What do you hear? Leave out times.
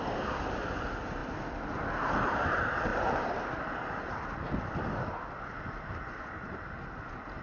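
Wind rushing over the microphone of a camera on a moving bicycle, with steady road noise.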